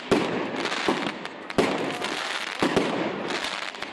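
Fireworks display: aerial shells and comets bursting with sharp bangs about once a second, over a continuous crackle of sparks between the reports.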